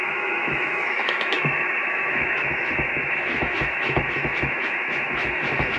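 Steady receiver hiss from an amateur radio transceiver's speaker, cut off above about 3 kHz as through a narrow single-sideband filter, with faint scattered clicks, as the dial is tuned across the QO-100 satellite downlink.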